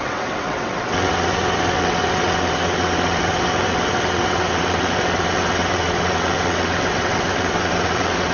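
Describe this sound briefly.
Shipboard high-voltage electrical machinery in a warship's engineering space: a steady drone.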